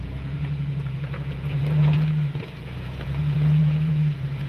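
Lifted Jeep's engine revving in uneven bursts of throttle as it crawls up a rocky ledge, swelling and easing several times, with the strongest pushes about halfway through and again near the end.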